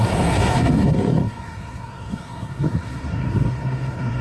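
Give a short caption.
HobbyKing Bixler model plane's electric motor and pusher propeller whining as it flies past.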